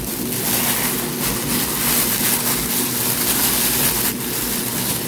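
Thin plastic bag crinkling and rustling as hands work a graded card slab out of it.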